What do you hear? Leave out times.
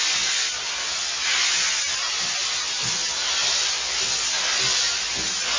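JNR Class C11 steam tank locomotive blowing off steam: a loud, steady hiss that starts abruptly.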